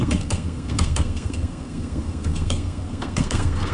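Stylus tapping and scratching on a tablet screen while handwriting a word: a run of light, irregular clicks over a faint low hum.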